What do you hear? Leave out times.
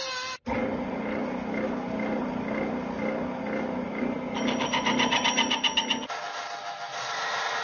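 Light scattered clicks and taps of tools being handled.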